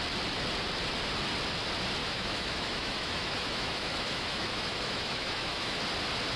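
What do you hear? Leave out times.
Loud, steady rush of pressurised air flowing through an APU bleed valve on a test rig, with a faint thin whistle in it.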